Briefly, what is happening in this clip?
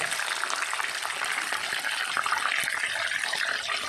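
Egg-coated pressure-cooked milkfish (bandeng presto) sizzling and crackling as it deep-fries in hot oil.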